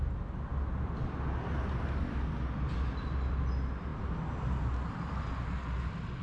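Steady street noise from a bicycle riding along a city bike lane: a low rumble with cars passing. At the start a Berlin U-Bahn train is running along the elevated steel viaduct overhead.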